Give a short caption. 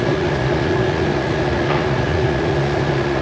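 Steady mechanical hum of a running machine, even in level, with a few constant tones over a low rumble.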